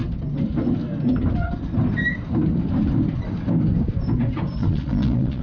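Low, uneven rumble aboard a fishing boat at anchor, with a sharp knock right at the start as a freshly landed fish hits the deck.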